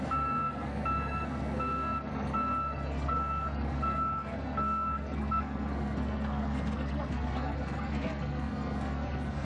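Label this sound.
snow groomer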